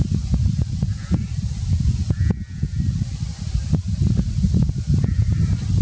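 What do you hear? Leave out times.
Wind buffeting the microphone: a heavy, uneven low rumble.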